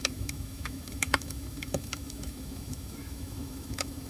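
Wood fire crackling in a wood-fired pizza oven: irregular sharp pops over a low rumble.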